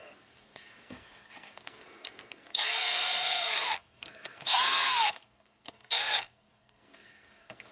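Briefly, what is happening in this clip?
Milwaukee FUEL cordless ratchet spinning out the camshaft bearing-cap bolts on a Toyota 1MZ-FE V6 head. It runs in about a dozen short bursts, each whirring up in pitch and winding back down.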